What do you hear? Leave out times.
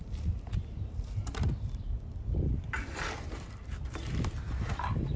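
Hand plastering with wet concrete mortar close to the microphone: a steel trowel taps and scrapes against the mortar and the bucket, and a straightedge is scraped along the wet edge.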